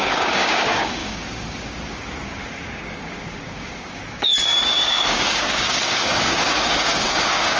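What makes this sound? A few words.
firework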